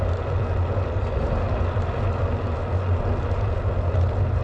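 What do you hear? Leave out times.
Wind rumbling on a cycling action camera's microphone as the bike rolls along a paved road, with tyre noise underneath.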